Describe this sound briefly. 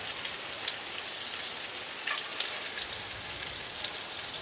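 Chicken thighs frying in hot oil in a cast-iron Dutch oven: a steady crackling sizzle. A few sharp clicks of a metal spoon against the pot stand out as the pieces are lifted out.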